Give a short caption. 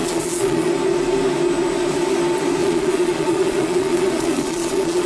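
Curtain frying machine running.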